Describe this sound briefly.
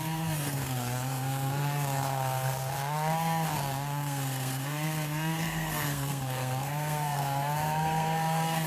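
RedMax 26cc Max Torque two-stroke string trimmer running at high throttle while cutting thick grass and weeds.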